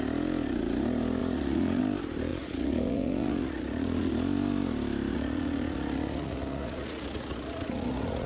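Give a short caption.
Dirt bike engine being ridden, its pitch rising and falling with the throttle.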